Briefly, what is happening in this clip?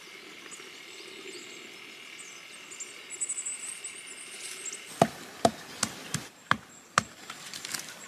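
Small songbirds chirping high and thin.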